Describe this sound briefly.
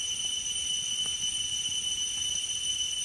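Insects droning steadily in a high pitch, one tone with a fainter, higher one above it, dipping and rising in loudness a few times, with a few faint clicks.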